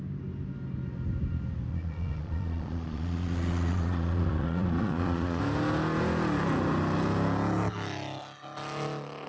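Dodge Challenger muscle car driving past under power. Its engine note grows louder as it approaches and passes, then drops off sharply about seven and a half seconds in as the car pulls away.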